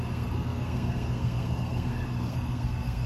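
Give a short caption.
2015 Lennox R-410A central air conditioner's outdoor condensing unit running, a steady low hum. The system has been running for about five minutes and its readings have settled.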